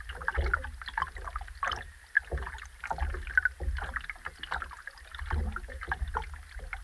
Antakalnis, Lithuania, hydrophone at the bridge
underwater microphone at the bridge